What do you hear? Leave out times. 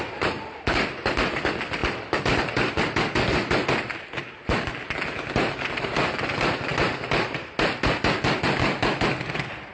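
Heavy gunfire: many shots in rapid, overlapping bursts, one run after another.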